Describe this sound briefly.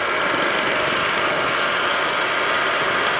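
Benchtop milling machine running steadily, its spindle turning a boring head that bores out a radius in a casting, with a steady motor and gear whine.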